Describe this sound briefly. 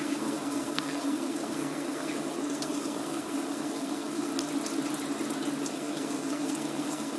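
Kitchen tap running in a thin stream into a stainless-steel sink, a faint, steady splashing of water.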